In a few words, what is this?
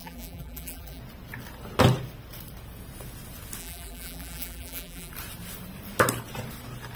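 ornament handling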